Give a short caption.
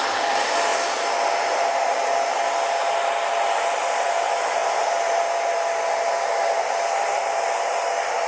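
Handheld hair dryer with a diffuser attachment running steadily on hair: a steady motor whine over the rush of air.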